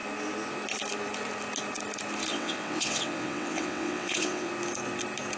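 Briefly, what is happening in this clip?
Small metal hand tools clicking and tapping against each other and on a wooden board as they are picked up and set down: about eight sharp, separate clicks spaced irregularly, over a faint steady hum.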